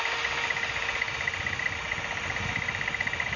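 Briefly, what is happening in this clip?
Milwaukee M18 cordless hammer drill running with a steady whine as a step bit cuts through a post to enlarge a hole.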